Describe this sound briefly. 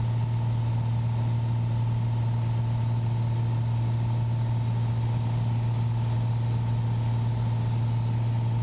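Piper Saratoga's six-cylinder Lycoming engine and propeller running steadily in flight: a loud, even, deep drone that does not change.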